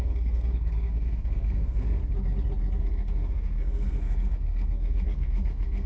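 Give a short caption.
1968 Dodge Charger's 383 V8 and exhaust heard from inside the car while driving: it cruises steadily.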